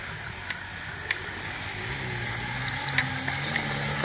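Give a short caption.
Small electric motor and gear drivetrain of an RC scale crawler whining as it crawls, the pitch rising and falling with the throttle, with scattered small clicks and ticks.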